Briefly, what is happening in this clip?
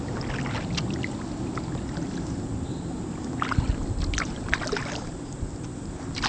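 Sea kayak being paddled on calm water: irregular light splashes and drips as the paddle blades dip in and lift out, over a low steady background rumble.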